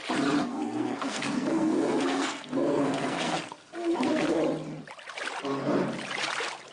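Polar bear giving a run of low, pitched calls, one after another, each under a second long with short breaks between.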